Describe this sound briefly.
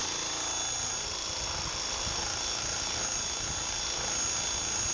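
Cordless drill driving a metal-cutting attachment through a ribbed metal roofing panel: a steady high whine.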